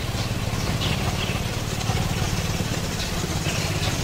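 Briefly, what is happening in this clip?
Short high-pitched animal chirps, about seven at irregular intervals, over a steady low rumble.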